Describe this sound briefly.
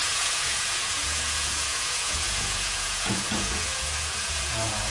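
Onion, pepper, leek and tomato sautéing in a pot, a steady frying sizzle.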